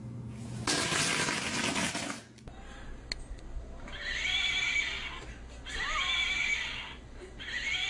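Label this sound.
cat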